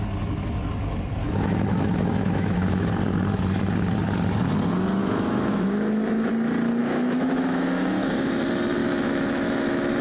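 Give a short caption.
Street drag cars revving at the line.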